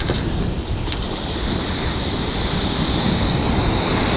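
Sea surf washing around and over a concrete breakwater, the hiss of the wash building toward the end, with wind buffeting the microphone.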